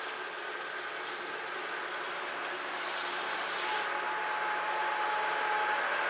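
Tractor engine running as it pushes feed with a tyre-fitted front pusher, growing louder as it comes closer. A thin steady whine sounds for about two seconds, starting about three and a half seconds in.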